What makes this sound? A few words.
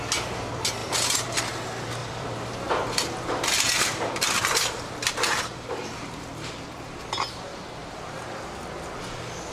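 kitchen utensils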